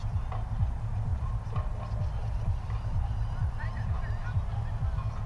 Berlin, Tempelhofer Feld - field ambience /w percussion, birds and crickets
20:37 Berlin, Tempelhofer Feld - field ambience
Deutschland, 26 July